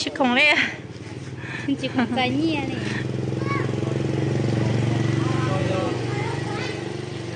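Brief talking, then an engine running steadily close by, a low hum that swells to its loudest around the middle and eases off near the end.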